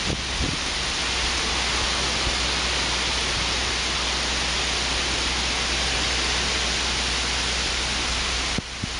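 Hurricane wind and heavy rain making a steady, even rush through the trees, with a low wind rumble on the microphone. A sharp click comes about eight and a half seconds in, and the rush is a little quieter after it.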